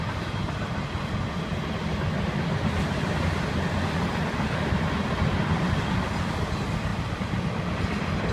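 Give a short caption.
Florida East Coast Railway freight cars (boxcars and tank cars) rolling past: a loud, steady rumble of steel wheels on the rails.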